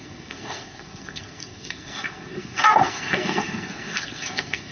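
Water dripping and trickling from a small brass vessel into a metal bowl, with faint scattered ticks of metal dishes and one brief, louder sharp sound about three seconds in.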